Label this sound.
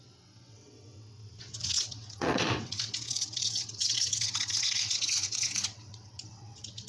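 candy wrapper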